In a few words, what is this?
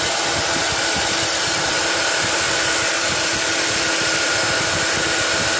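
belt sander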